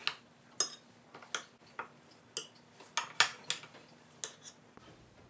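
Metal spoon clinking and scraping against a metal muffin tin as baked egg muffins are scooped out: about a dozen irregular sharp taps that stop about four and a half seconds in.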